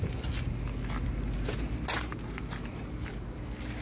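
Footsteps on gravel, with scattered small clicks, a sharp knock about two seconds in, and a steady low rumble underneath.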